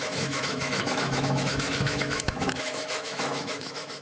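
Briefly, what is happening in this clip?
Hand wire brush scrubbing a fresh weld bead on steel plate in rapid back-and-forth strokes, cleaning off slag.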